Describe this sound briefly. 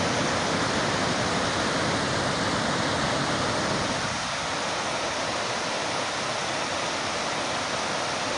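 River water pouring over a low weir and churning in the white water below it: a loud, steady rushing.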